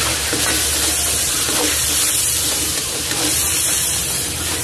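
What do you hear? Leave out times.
Shrimp sizzling as they are sautéed in a pan, with the scrape and clack of the stirring utensil against the pan now and then.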